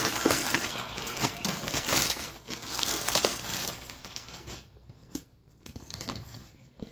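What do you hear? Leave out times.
Plastic courier mailer bag crinkling and tearing as it is ripped open by hand.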